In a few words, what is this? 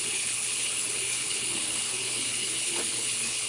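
motor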